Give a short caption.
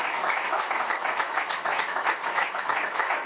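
Audience applauding: many hands clapping at once, in a steady, even wash.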